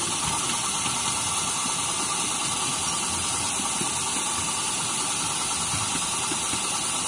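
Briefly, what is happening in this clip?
Ride-on miniature park train running along its narrow track: a steady rolling and mechanical noise.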